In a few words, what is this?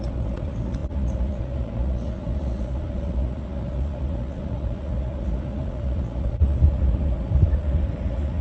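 rumble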